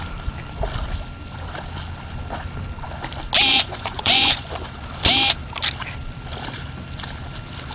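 A small dog, a Shih Tzu, barking three times in quick short yaps over low wind and water noise.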